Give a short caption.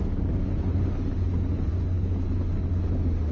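Motorcycle engine running at road speed on a country lane.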